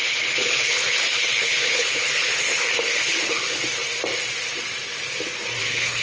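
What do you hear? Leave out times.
Chopped tomatoes and green chillies sizzling as they hit hot ghee and fried onions in a metal pot.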